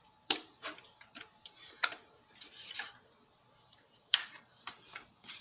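Irregular light clicks and knocks as an Eiki film projector is handled by hand, over a faint steady hum. The loudest clicks come near the start, about one and a half seconds in and about four seconds in.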